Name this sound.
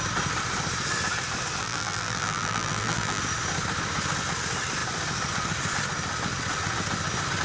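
band saw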